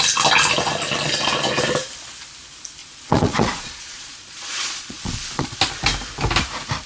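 Wine poured from a bottle into a glass beer mug for about two seconds, a steady splashing pour. About a second later come two loud, sharp knocks, then softer knocks and rustling as the mug is handled.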